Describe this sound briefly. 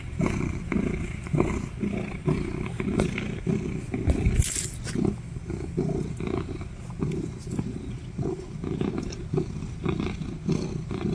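Orange tabby cat purring close to the microphone, a continuous low purr that swells and fades in pulses.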